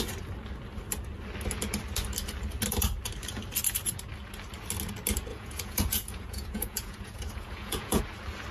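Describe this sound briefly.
Irregular small metallic clicks and taps from an old padlock's internal parts and steel case being handled and fitted back together.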